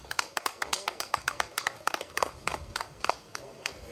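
A small group of people clapping, sparse and uneven, dying away near the end.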